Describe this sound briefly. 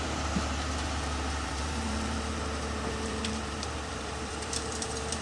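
Crawler excavator's diesel engine running steadily under hydraulic work.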